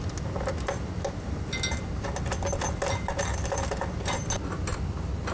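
Small metal clicks and clinks, irregular and thickest in the middle, as a nut and bolt are fitted by hand to a steel step-bar bracket on a pickup's pinch weld.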